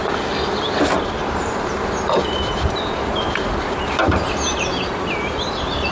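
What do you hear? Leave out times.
Small birds chirping in the background.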